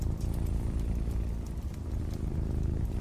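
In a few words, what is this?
cat purr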